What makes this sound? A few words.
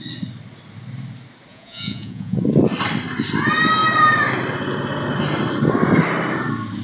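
engine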